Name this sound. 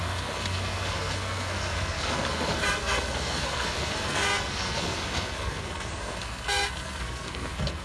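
heavy machinery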